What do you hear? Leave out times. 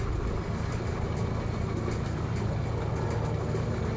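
Steady low machine hum, unchanging in level.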